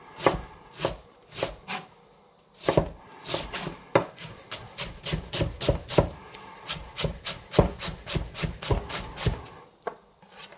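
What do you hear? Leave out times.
A kitchen knife finely chopping red onion on a chopping board: fast runs of quick knife strikes with short pauses between, and a few louder, more spaced knocks in the later part.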